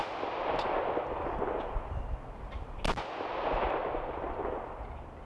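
AR-15 rifle fired twice in slow aimed fire, the shots about three seconds apart. Each shot is a sharp crack followed by a long echo that slowly dies away.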